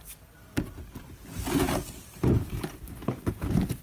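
Handling noises: a scattering of light knocks and short rustles, with one sharp knock about two and a half seconds in.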